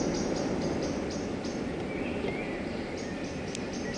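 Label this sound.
insects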